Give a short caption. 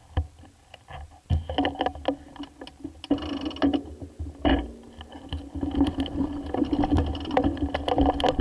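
Mountain bike riding on a dirt forest trail, picked up by an action camera mounted on the bike. The first part is fairly quiet, with scattered clicks and knocks.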